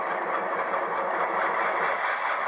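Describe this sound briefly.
Sound decoder (LokSound Select) in an HO-scale Bowser ALCO C-628 model diesel locomotive playing its recorded ALCO diesel engine sound through a high-bass speaker, running steadily while the model moves along the track.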